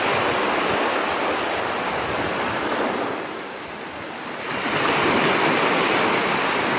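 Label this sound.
ocean waves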